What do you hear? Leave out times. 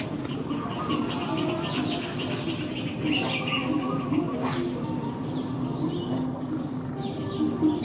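Wild birds chirping and calling over and over, short bright chirps and trills from several birds over a steady outdoor background.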